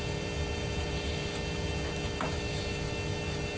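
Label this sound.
screwdriver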